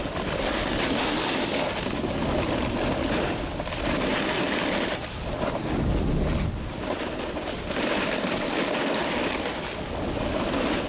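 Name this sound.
skiing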